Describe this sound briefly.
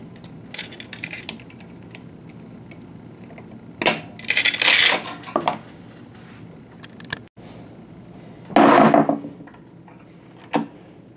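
Small steel chain and metal hardware clinking and rattling against the metal sewing machine during assembly.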